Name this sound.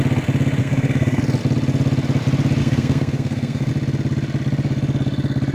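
motorcycle engine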